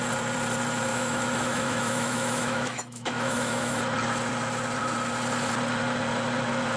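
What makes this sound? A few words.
lathe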